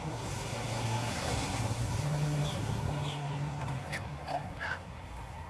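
Low road-traffic rumble with a passing vehicle swelling and fading about halfway through. Over it, rainbow lorikeets give a few short, sharp chirps in the second half as they feed from the hand.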